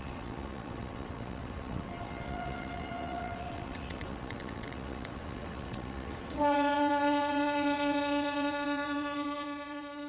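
Steady rumble of a moving train heard from on board, with a few clicks midway. Then, after an abrupt change, a long single-pitched train horn blast sounds for about five seconds and fades away.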